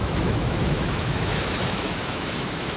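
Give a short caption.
Ocean surf: waves breaking over rocks, a steady, loud rush of water.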